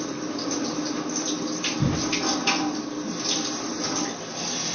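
Water running from a kitchen faucet, stopping a little after four seconds in, with a few light clinks and a low bump about two seconds in.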